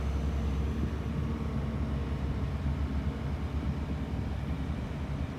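Caterpillar 725 articulated dump truck's C11 diesel engine running steadily while the hydraulic hoist raises the tipping body.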